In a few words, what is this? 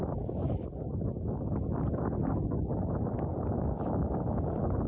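wind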